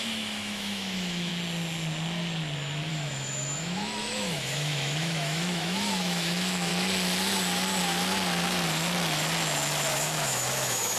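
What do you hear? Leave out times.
Turbocharged diesel engine of a Case IH Limited Pro Stock pulling tractor running flat out under load during a pull, with a high turbo whistle over it. The engine note climbs, sags as the sled bears down, wavers.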